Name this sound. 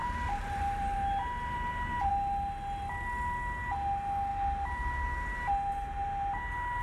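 siren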